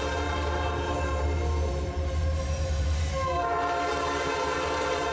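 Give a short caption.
The lead locomotive's air horn, an EMD SD70 diesel's, sounds for a grade crossing as the train approaches.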